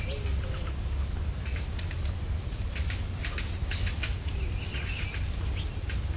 Birds Zárate, Argentiana
Field recording, was done with Zoom H6. You can hear beautiful nature far away from the city.
Birds, Peaceful, Field-recording, Environment, Forest, Nature